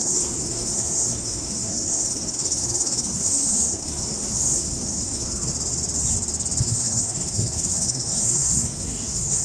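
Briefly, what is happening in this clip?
Steady, high-pitched insect chorus that carries on without a break, over a faint low rumble.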